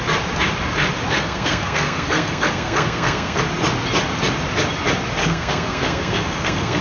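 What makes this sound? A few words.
steam locomotive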